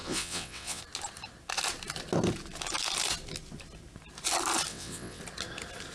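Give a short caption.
Foil trading-card pack wrapper being ripped open and crinkled by hand. It comes in several short bursts of tearing.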